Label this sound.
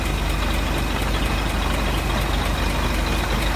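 truck engine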